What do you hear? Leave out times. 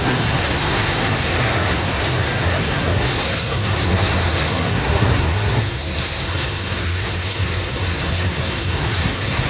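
Loaded double-stack intermodal well cars rolling past on a curve: a steady rumble of steel wheels on the rails, with wheel squeal against the rail.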